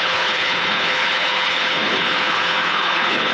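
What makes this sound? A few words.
aircraft engine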